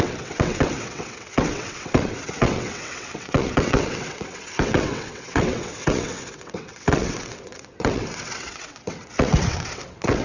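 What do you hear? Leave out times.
Professional fireworks display in full barrage.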